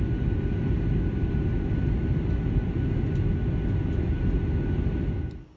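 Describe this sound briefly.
Airliner cabin noise heard from a window seat in flight.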